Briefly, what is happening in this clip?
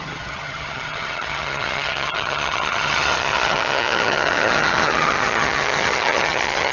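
Amtrak Acela Express electric trainset passing at speed, with a rushing noise of wheels on rail.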